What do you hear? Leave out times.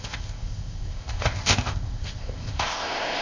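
Lobster halves sizzling on a charcoal grill grate, with a few sharp clicks of metal tongs against the grate and a low rumble underneath.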